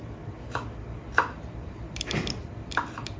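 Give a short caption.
Kitchen knife cutting canned pineapple chunks into small pieces on a cutting board: several short, irregularly spaced taps of the blade against the board.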